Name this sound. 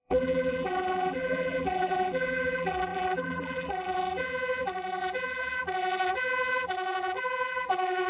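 siren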